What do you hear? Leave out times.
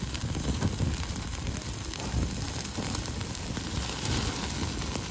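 Skewered meat sizzling over an open fire, a steady hiss with scattered crackles.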